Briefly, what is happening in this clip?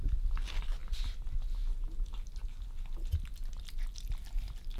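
A cat eating close to the microphone: a steady run of small chewing and biting clicks.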